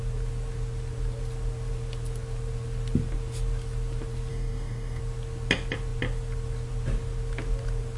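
Steady electrical hum with a few faint, small clicks and ticks from a pentalobe screwdriver turning the two bottom screws of an iPhone 4S and handling the phone's metal edge.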